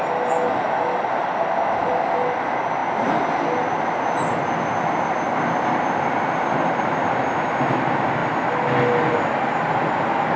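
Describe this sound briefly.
Keio 7000 series electric train running at a steady speed, heard from inside motor car DeHa 7271: a continuous rumble of wheels on rail and traction equipment.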